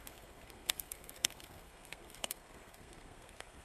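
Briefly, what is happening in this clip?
Small fire of dry twigs crackling, with irregular sharp pops and snaps over a faint steady hiss.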